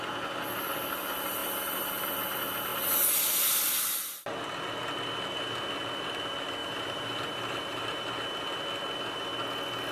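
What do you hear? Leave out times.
Milling machine spindle running at about 2200 RPM with a 3/16-inch four-flute ball end mill cutting away the head of a stripped socket head cap screw, with compressed air hissing as it blows the chips clear.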